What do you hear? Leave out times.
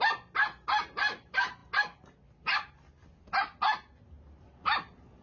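Puppy barking in a string of about twenty short yaps.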